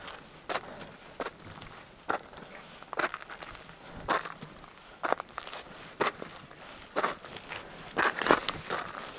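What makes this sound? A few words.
footsteps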